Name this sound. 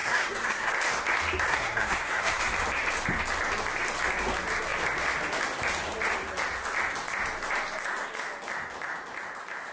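audience applause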